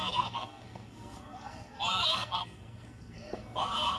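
A bird honking in short calls, three times about two seconds apart, over a steady low hum.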